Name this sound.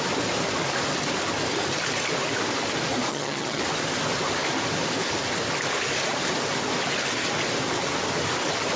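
stream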